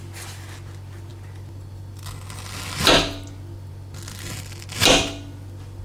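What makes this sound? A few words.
blender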